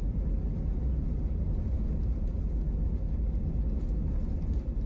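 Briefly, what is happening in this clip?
Jet airliner cabin noise during the takeoff roll and lift-off: a loud, steady rumble of the engines at takeoff thrust and the wheels on the runway.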